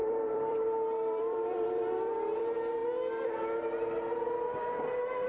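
Formula One cars' engines running at high revs on the circuit, giving a steady whine. From about one and a half seconds in, a second engine note rises in pitch as another car accelerates.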